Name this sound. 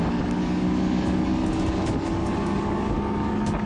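outboard motor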